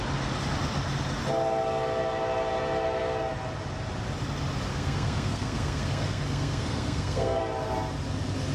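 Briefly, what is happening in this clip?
Norfolk Southern diesel locomotive sounding its multi-note air horn in the grade-crossing warning pattern.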